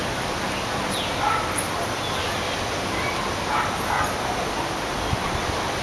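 Steady outdoor background hiss with a few faint, short animal calls, high and sliding in pitch, scattered through it, the clearest about three and a half seconds in.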